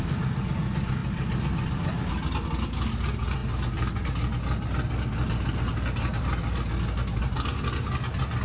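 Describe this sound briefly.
Cammed 6.0-litre V8 of a lowered GMC pickup running loud through open electric exhaust cutouts, a steady deep exhaust note with a rapid, uneven pulse as the truck creeps along at low speed.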